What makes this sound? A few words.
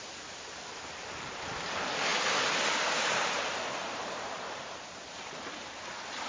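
sea waves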